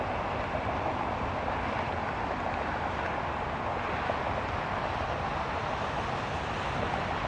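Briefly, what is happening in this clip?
Airbus A319 jet engines at takeoff power.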